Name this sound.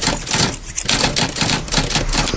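typewriter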